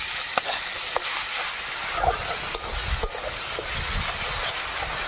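Onions, ginger-garlic paste and freshly added grated tomato sizzling in oil in a metal kadai, with a spatula stirring and scraping against the pan and giving occasional short clicks.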